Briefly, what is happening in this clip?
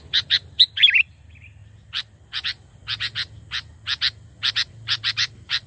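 Songbird chirping.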